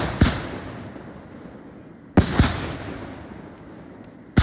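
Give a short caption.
Death Punch consumer firework cake firing a long volley of aerial shots.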